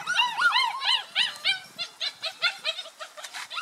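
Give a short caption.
Young puppies whining and yipping.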